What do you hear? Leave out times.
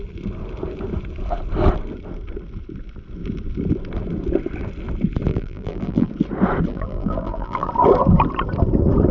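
Underwater noise picked up by a camera in a waterproof housing: muffled rushing and gurgling of water.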